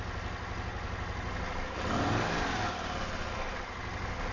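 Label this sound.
motorcycle engine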